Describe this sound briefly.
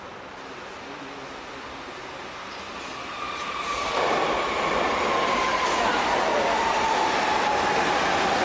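Berlin U-Bahn train arriving at a station.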